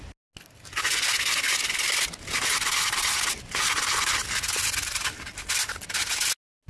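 Hand sanding of a wooden sickle handle with sandpaper, in a few long rubbing strokes with brief pauses between them. It starts about half a second in and cuts off suddenly near the end.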